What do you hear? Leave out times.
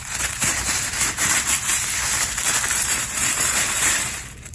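Packaging crinkling and rustling, with small clicks and taps, as an advent-calendar compartment is opened and the toy inside is unwrapped.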